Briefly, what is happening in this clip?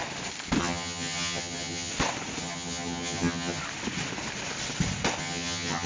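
Consumer fireworks going off in a neighborhood display.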